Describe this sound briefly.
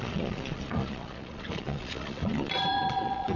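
Wind and choppy water slapping a small boat's hull, with scattered short knocks and splashes.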